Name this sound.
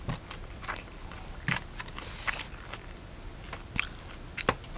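chewing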